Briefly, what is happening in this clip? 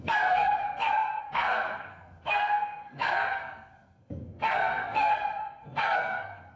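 Small poodle-type dog barking repeatedly: about eleven sharp, high barks in uneven bursts, each trailing off in room echo.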